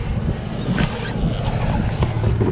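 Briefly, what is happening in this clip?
Irregular knocks and rubbing from a gloved arm and fishing gear being handled against a chest-mounted camera in a kayak, over a steady low rumble.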